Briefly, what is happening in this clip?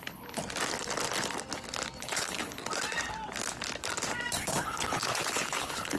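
A plastic bag of frozen fruit being handled, shaken and squeezed: irregular crinkling and crackling of the plastic.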